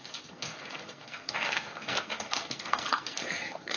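A litter of chocolate Labrador puppies eating together from a shared food bowl: a busy, irregular run of quick clicks, smacks and chewing noises.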